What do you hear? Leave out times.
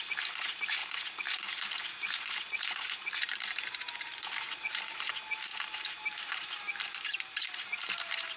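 Hand-lever pressure pump of a watch depth-test tank being worked stroke after stroke, giving an irregular run of sharp clicks and clacks.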